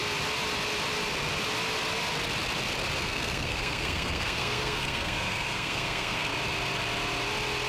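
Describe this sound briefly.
Dirt-track race car engine, heard loud from inside the car at racing speed.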